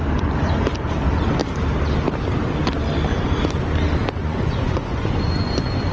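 Steady low rumble of a vehicle in motion, with a few light knocks scattered through it.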